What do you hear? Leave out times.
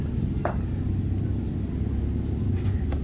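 Steady low outdoor rumble.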